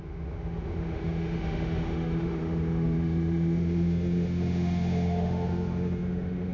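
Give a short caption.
Motorcycle engine running with a deep, loud note.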